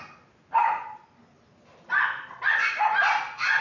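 A dog barking: one bark just under a second in, then a quick run of four barks, about two a second, near the end.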